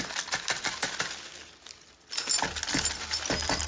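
Broken glass from an alarm clock's face rattling and clinking inside the clock and a plastic bag as the clock is shaken: a quick run of sharp clinks, lighter at first, then louder and denser from about two and a half seconds in after a brief pause.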